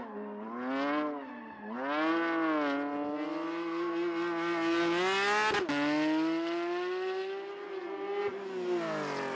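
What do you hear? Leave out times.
Porsche 911 GT3 (992)'s naturally aspirated 4.0-litre flat-six running at high revs.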